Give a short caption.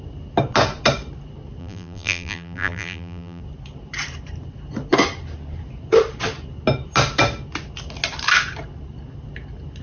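A wire whisk beating melted butter in a glass mixing bowl, its wires clinking and tapping against the glass.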